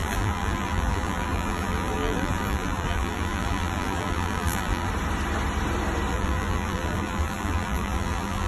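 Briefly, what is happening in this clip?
Diesel engine of a compact tracked horizontal directional drilling rig running steadily.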